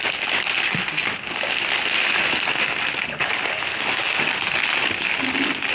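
Plastic courier mailer bag being torn open and crumpled by hand, with the plastic-wrapped punching bag pulled out of it: a continuous crinkly rustle with sharp crackles, the loudest snaps at the very start and about half a second in.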